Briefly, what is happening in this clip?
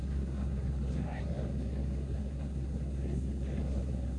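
A combustion car engine idling loudly and steadily with a deep, even note.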